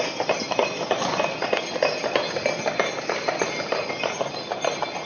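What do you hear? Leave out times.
Horse hooves clip-clopping on a road.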